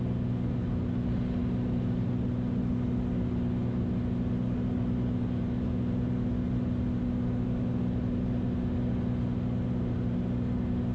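Beechcraft Bonanza A36's six-cylinder piston engine and propeller running steadily in flight, heard as a constant cabin drone with several low steady tones.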